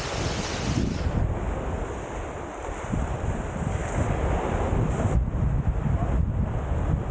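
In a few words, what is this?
ocean waves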